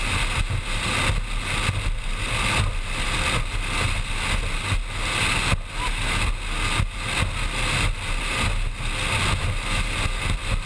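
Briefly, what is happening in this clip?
Performance powerboat running at speed across choppy water: a steady low engine drone buried in a heavy rush of wind and water, with frequent uneven jolts.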